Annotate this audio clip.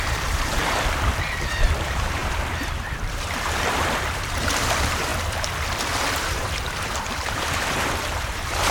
Soundscapes > Nature
Ambient recording in a lake shore. Medium wind. Some seagulls and dogs might be heard.